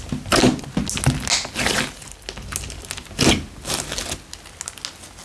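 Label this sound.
slime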